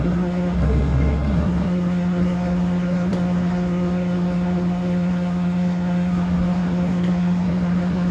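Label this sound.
machine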